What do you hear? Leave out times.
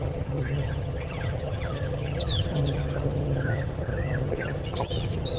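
Bush ambience.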